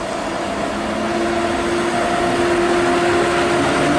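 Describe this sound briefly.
EP07 electric locomotive pulling away with a passenger train, its traction motors whining in a slowly rising pitch that grows steadily louder as it gathers speed and nears, over the rumble of wheels on rails.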